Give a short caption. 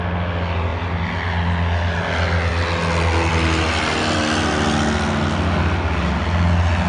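Aviat Husky light taildragger's propeller engine running as a steady drone that swells and shifts in pitch as the plane taxis and takes off.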